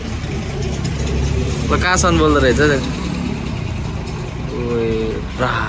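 Motorcycle engine idling steadily, with a person's voice briefly about one and a half seconds in and again near the end.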